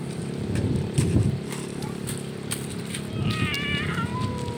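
A young child's high-pitched voice, a short squealing call about three and a half seconds in and a few more brief calls near the end, over a steady low hum. Scattered sharp clicks of pebbles crunching underfoot.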